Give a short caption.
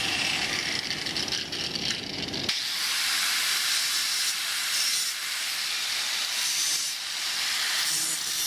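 Handheld electric angle grinder grinding flat steel held in a bench vise: a steady hissing grind that rises and eases as the disc is pressed on and lifted.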